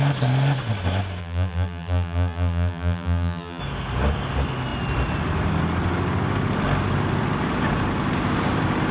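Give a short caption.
Ford TW-25 tractor's turbocharged six-cylinder diesel running hard under full load as it pulls a heavy sledge, a loud, steady drone.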